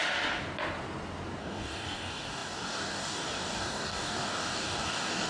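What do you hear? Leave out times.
Two knocks as a sneaker is handled: a sharp knock with a short ringing tail.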